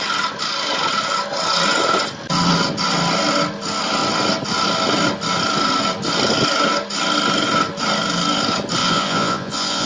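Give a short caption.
Wood lathe running while a hand-held turning tool cuts into a spinning wooden blank: a continuous scraping hiss of wood being shaved, over a steady whine, broken by frequent brief dips.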